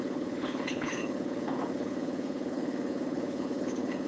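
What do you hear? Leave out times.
Pneumatic impact wrench on a racing truck's wheel nuts.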